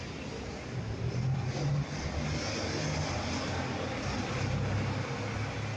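Traction elevator car travelling down the shaft to the landing, heard through the closed hall doors as a steady rumble with a low hum.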